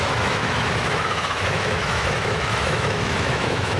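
NJ Transit passenger train of multilevel coaches passing close by, its wheels running steadily over the rails with a continuous rumble and rush.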